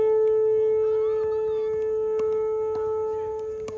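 Several sharp pops of pickleball paddles hitting a plastic ball during a rally, heard over a loud, steady droning tone with overtones that runs throughout.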